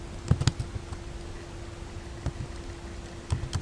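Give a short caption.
Typing on a computer keyboard: irregular runs of key clicks with short pauses between them, over a steady low hum.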